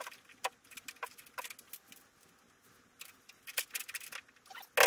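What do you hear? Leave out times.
Hand tools being worked on the underside of a car: irregular bursts of rapid clicking and rattling.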